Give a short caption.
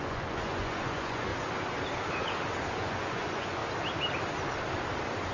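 Steady outdoor ambience, an even hiss, with a few faint short bird chirps scattered through it.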